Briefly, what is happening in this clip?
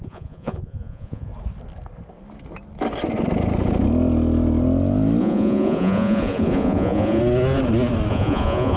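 Off-road motorcycle engine under load on a hill climb.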